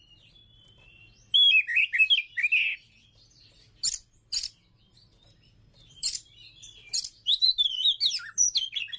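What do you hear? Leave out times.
Oriental magpie-robin singing.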